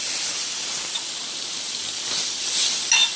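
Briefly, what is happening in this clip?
A pat of butter going into a hot frying pan and sizzling as it melts, greasing the pan for pancakes.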